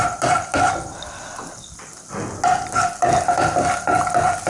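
A spatula stirring and scraping chopped garlic around a nonstick frying pan of melted butter, with the garlic frying. The short strokes pause about a second in and pick up again, quicker, at about two and a half seconds.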